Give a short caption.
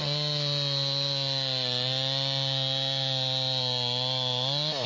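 Two-stroke chainsaw with a dull chain cutting into a thick, dense, hard tree trunk, the engine held under load at a steady pitch.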